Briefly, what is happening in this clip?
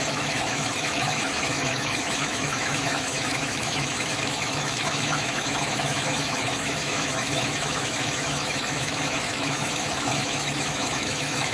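Water pouring in a steady stream from an open wall-mounted tap: the supply pipe draining out after the tank valve has been shut off.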